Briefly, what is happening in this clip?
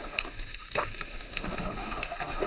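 Water gurgling and sloshing around an action camera held underwater while snorkeling, swelling and fading unevenly, with many short scattered clicks and crackles.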